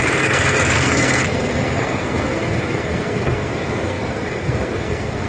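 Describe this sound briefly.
Street traffic noise with a vehicle engine running close by.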